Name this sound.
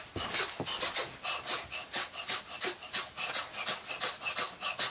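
panting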